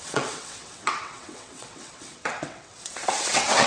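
Granulated sugar poured from a measuring cup into a bowl, in a few short pours about a second apart and then a longer pour near the end.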